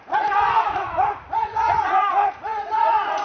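A group of men shouting cheers together, several rounds in quick succession, in answer to a call for three cheers. A single sharp crack sounds just before the end.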